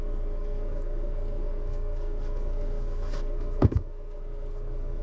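Steady hum of a car idling, with one sharp thump about three and a half seconds in.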